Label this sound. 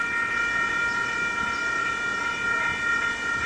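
crossing bell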